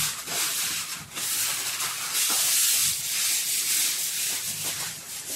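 Paper towel rubbing and wiping over wet fur and a wet tabletop, in repeated soft scrubbing strokes.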